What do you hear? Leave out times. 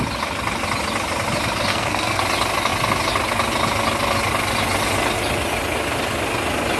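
Loaded Scania semi-truck's diesel engine running steadily as it rolls slowly past, with tyres on asphalt.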